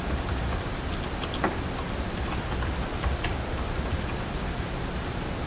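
Computer keyboard being typed on, a quick run of key clicks that stops about three-quarters of the way through, over a steady background hiss.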